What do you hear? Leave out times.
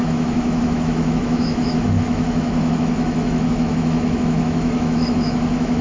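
Steady low hum of a small motor running.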